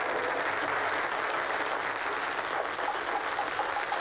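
Hundreds of ping-pong balls raining down and bouncing on a table-tennis table, a dense, steady clatter of light plastic hits.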